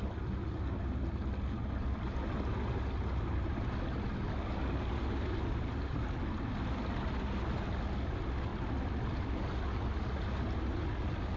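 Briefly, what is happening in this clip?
Fishing boat's outboard motor running steadily, with wind and water noise rushing past.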